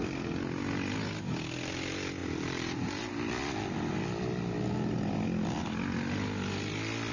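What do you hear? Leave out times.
ATV (quad bike) racing engines revving hard, the pitch climbing and falling again and again as the riders open and close the throttle through the turns.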